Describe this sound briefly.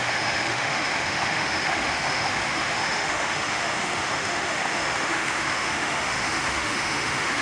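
Shallow stream rushing and splashing over rocks and boulders, a steady even sound of running water.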